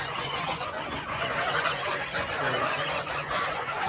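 A flock of young geese calling all at once, a dense continuous chatter of many overlapping calls, as they crowd the pen eager to be let out.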